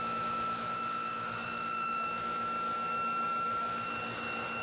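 Electric motor-generator test rig spinning, giving a steady high whine over a hum and hiss. A higher tone in the whine drops out about two seconds in.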